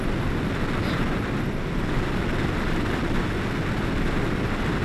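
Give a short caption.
Wind from a tandem paraglider's flight buffeting the camera's microphone: a steady low rumble of wind noise.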